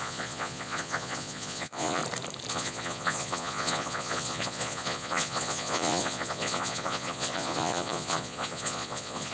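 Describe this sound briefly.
Pot of water at a boil with sago pearls cooking in it.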